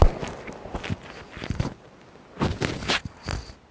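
A few short knocks and clatters of objects being handled and set down at an altar: one just after the start, then a quick cluster about two and a half to three and a half seconds in.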